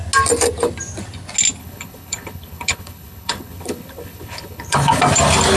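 Ratchet socket wrench clicking in short, irregular runs as a spark plug is loosened and unscrewed. A steady low hum comes in about four and a half seconds in.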